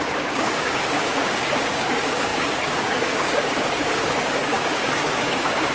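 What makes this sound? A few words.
water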